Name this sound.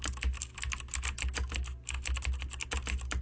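keyboard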